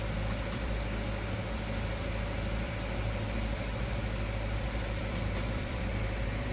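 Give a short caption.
A small engine running steadily at constant speed: a low hum with a steady mid-pitched drone over it.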